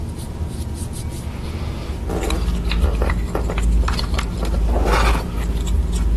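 Gloved hands handling a crankshaft position sensor with its new rubber O-ring and working around the oil pan: scattered faint clicks at first, then busier small clicks, scrapes and rustles from about two seconds in.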